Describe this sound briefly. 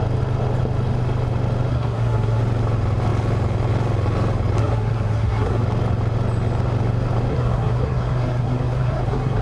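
ATV engine running at a steady cruising pace, a constant low drone with no change in speed.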